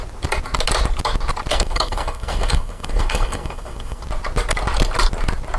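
Typing on a computer keyboard: a run of quick, irregular keystrokes, several a second.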